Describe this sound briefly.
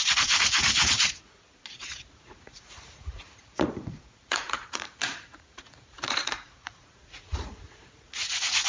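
Coloured pencil scribbling rapidly back and forth on paper laid over a soft carpet, a fast scratchy rubbing.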